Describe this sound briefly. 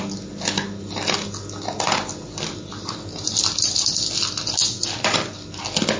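A dog chewing dry kibble: irregular crisp crunches and clicks.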